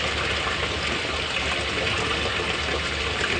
Harber St, Alexandria NSW, Australia - Water Feature in Sydney Park
Sound of the water feature and drain